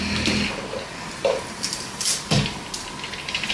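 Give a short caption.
Plastic clicks and knocks as the AEG HX6-30STM handheld vacuum's nozzle and dust container are unlatched and pulled apart.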